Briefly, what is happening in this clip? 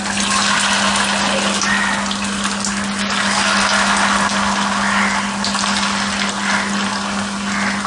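Masala-coated chicken pieces sizzling in hot coconut oil in a pan, the sizzle swelling each time another piece is dropped in, with a steady low hum underneath.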